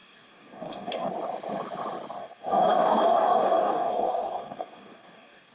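A person breathing slowly and audibly through the nose in a yoga breath pattern: a soft breath in, then a louder, longer breath out starting about two and a half seconds in, with silent pauses before and after marking the held pause at the end of the exhale.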